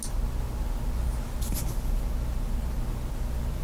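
Relay on an XY-LJ02 timer board clicking as it switches: one sharp click about a third of half a second in and a few more near the middle. A faint low hum runs underneath.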